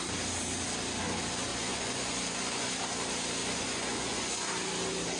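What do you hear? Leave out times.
High-pressure car-wash spray wand blasting water onto a car body, a steady hiss over the hum of the wash bay's pump motor.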